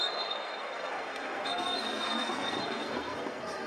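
Stadium crowd noise with a whistle blown twice: a short blast at the start and a longer, steady blast about two seconds in.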